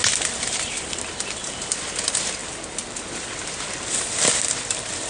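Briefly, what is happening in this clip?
Leaves and branches rustling with sharp snaps and cracks of twigs as someone pushes through dense bushes by hand.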